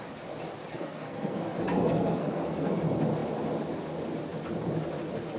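Thunder rolling over steady rain; the rumble swells about one and a half seconds in and slowly dies away.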